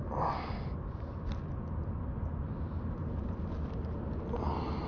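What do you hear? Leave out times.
Handling noise from unhooking a small largemouth bass in a kayak.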